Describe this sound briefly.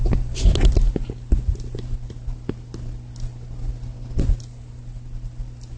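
A female narrow-winged mantis chewing insect jelly, its mandibles giving faint irregular clicks. These are mixed with louder knocks from the phone being handled close by.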